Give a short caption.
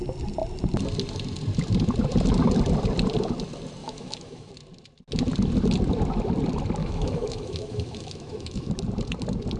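Underwater sound of a scuba diver's regulator breathing.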